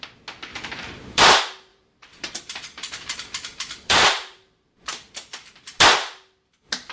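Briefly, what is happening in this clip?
Compact semi-automatic pistol fired one shot at a time in an indoor range.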